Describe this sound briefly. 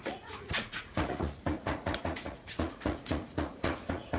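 Small wooden hexagon tiles being set and pressed down by hand onto a glued board.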